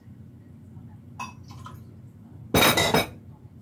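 A drinking glass clinking against glass at a kitchen sink: a couple of faint taps, then one sharp clink about three seconds in that rings briefly.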